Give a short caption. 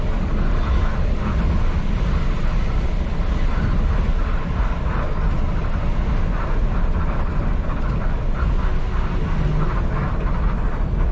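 Loud steady engine and road rumble inside a moving bus's cab.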